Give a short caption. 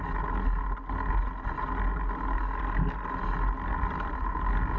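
Riding noise picked up by a camera on a Mongoose Argus fat bike: a steady low rumble of wind on the microphone and the tyres rolling over a dirt trail.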